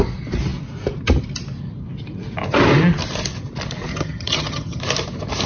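Kraft-paper envelope rustling and crinkling as it is handled and a comic book in a clear plastic case is slid out of it, with scattered light taps and one louder handling noise about three seconds in.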